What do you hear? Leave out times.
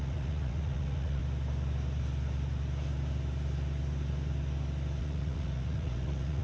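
Steady low drone of a moving diesel train heard from inside the carriage.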